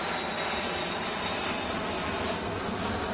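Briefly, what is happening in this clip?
British Airways Boeing 747-400 climbing out overhead after take-off, its four Rolls-Royce RB211 turbofans making a loud, steady jet rumble.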